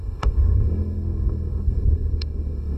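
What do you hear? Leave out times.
Ducati 998S L-twin engine breathing through an aftermarket Sil exhaust, heard from the roadside as the bike runs along the road.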